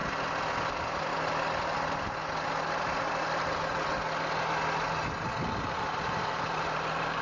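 Caterpillar C7 inline-six diesel engine idling steadily, heard close up at the open rear engine compartment, with an even hum and a hiss. It is running smooth.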